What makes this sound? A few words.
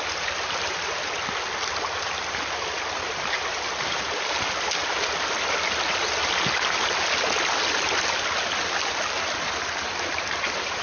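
creek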